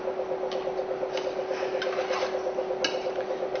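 A scraper drawn across the top of a filled chocolate mould to seal the cavities, giving a few short scrapes and light clicks, over the steady, fast-pulsing hum of a chocolate tempering machine.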